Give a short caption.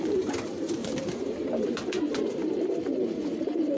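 A flock of domestic high-flyer pigeons cooing continuously, many birds overlapping in a steady low murmur, with scattered light clicks.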